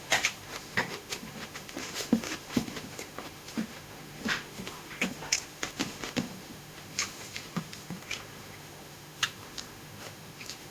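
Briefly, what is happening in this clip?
Close-up eating sounds.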